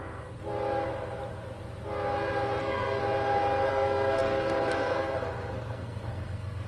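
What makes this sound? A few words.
train horn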